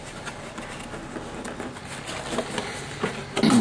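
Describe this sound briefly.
A tight cardboard model-kit box lid being worked open.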